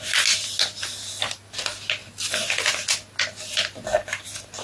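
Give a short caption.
A sheet of paper being folded by hand into a paper airplane: irregular soft rustles and crisp swipes as fingers crease the folds flat against the table, with a few louder swipes, over a faint steady low hum.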